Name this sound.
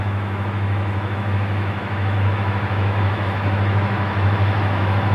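freight train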